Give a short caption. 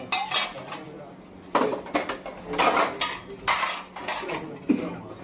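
Dishes and cutlery clattering and clinking in irregular sharp knocks.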